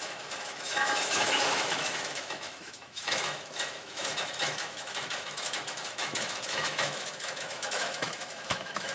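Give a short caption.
Rabbits scrambling on a wire-mesh cage floor as a buck goes after a doe for breeding: a run of clicking, rattling and scratching from claws on the wire.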